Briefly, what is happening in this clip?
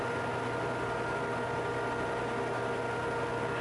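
Jet JJP-12HH 12-inch jointer with a helical cutterhead, together with a dust collector, running at a steady pitch while a birch board is face-jointed.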